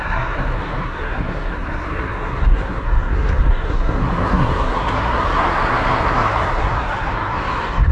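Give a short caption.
Outdoor ambience.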